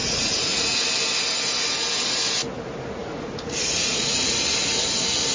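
3Doodler 3D pen's filament drive motor running in two high-pitched bursts of about two and a half and two seconds, feeding plastic through the hot nozzle to draw strands.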